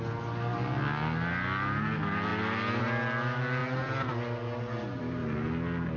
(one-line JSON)
{"title": "Donington Park Circuit, Derby, United Kingdom - British Motorcycle Grand Prix 2004 ... free practice ...", "date": "2004-07-23 10:20:00", "description": "British Motorcycle Grand Prix 2004 ... free practice ... part two ... one point stereo mic to mini disk ...", "latitude": "52.83", "longitude": "-1.38", "altitude": "94", "timezone": "Europe/London"}